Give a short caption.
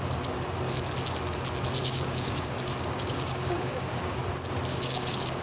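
Raw pork belly slices being laid over vegetables in an electric skillet.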